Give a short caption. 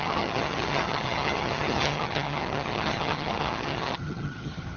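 A JR Freight container train passing close by: a steady rumble and clatter of wagon wheels on the rails.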